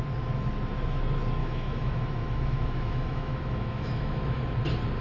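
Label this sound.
train door chime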